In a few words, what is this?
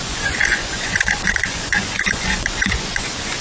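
underwater clicks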